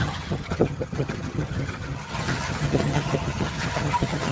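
Pedal boat being pedalled: its paddle wheel churning the water, with wind rumbling on the microphone and irregular low knocks.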